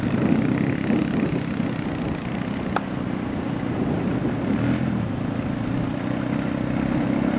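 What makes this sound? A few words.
ATV engine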